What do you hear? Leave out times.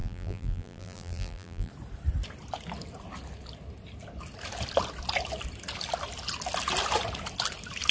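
Stream water trickling, with irregular small splashes.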